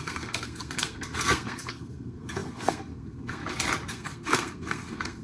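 MRE pouch and the clear plastic bag inside it crinkling as they are torn open and handled by hand: light, irregular crackles.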